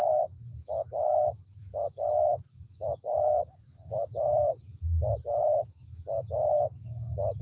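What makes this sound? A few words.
dove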